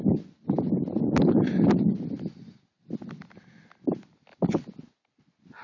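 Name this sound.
wind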